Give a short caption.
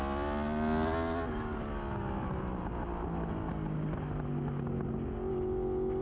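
Yamaha R1's inline-four racing engine heard from onboard, revving up through the gears and dropping off under braking several times.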